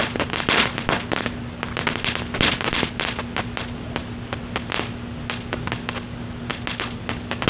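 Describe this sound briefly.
Imperial Dragon 'Crackling Dragon' crackle fountain, a 1.4G consumer firework, burning down: irregular sharp crackling pops that thin out as it dies.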